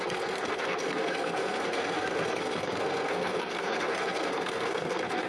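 Sewing machine running steadily while free-machine embroidery stitches go round the seedhead shapes, the fabric guided by hand; the machine stops just before the end.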